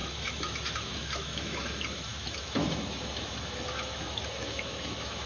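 John Deere 7230R's fuel system priming with the key on: a faint steady hum and scattered light ticks as fuel flush is drawn from the flush gun through the hoses and filters to push the air out. A single short knock comes about two and a half seconds in.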